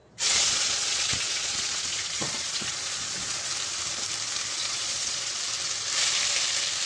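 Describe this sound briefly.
Onion and garlic paste dropped into hot mustard oil in a non-stick kadhai.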